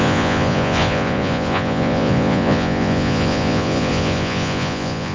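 Motor vehicle engines running steadily as traffic drives past, with a few short sharp knocks about a half, one and a half and two and a half seconds in.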